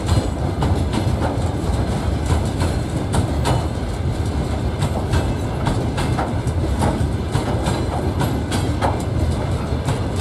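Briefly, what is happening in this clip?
Freight train's hopper wagons rolling past with a steady rumble and the wheels clicking over rail joints.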